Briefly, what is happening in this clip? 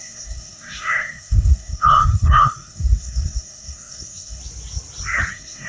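Crows cawing.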